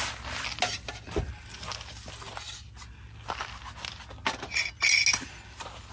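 Light knocks and clinks of hard objects being handled, with a brighter run of clinks about five seconds in.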